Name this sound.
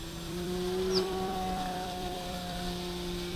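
model airplane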